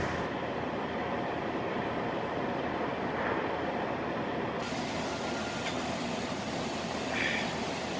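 Steady rumble and road noise of a semi truck moving slowly, heard from inside the cab.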